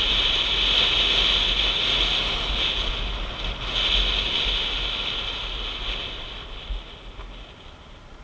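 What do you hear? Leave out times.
Wind noise on the camera of a motorcycle riding a dirt track.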